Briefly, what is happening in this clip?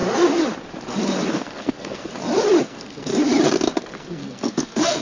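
Tent zippers being pulled and the heavy tent fabric rustling as the inner panels of a Dometic Hub air shelter tent are zipped and fitted. It comes as a string of short, irregular zipping and rustling bursts.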